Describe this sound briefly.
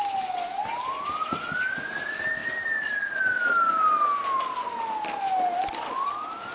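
A siren wailing.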